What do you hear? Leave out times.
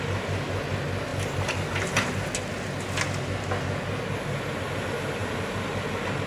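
Engine of a JG100S wheeled mini excavator running steadily while working, with a pulsing low hum.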